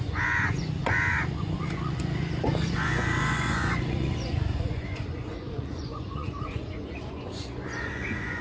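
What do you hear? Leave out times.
Crows cawing on and off.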